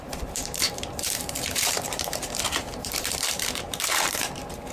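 Foil hockey card pack wrapper being torn open and crinkled by hand, a run of crackling bursts with the loudest about two seconds in and again about four seconds in.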